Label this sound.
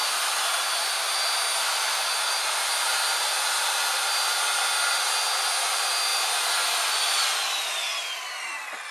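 circular saw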